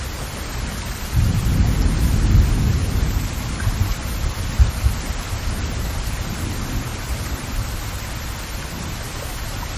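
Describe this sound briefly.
Heavy rain falling steadily on standing water and wet ground. Low rumbles swell up several times.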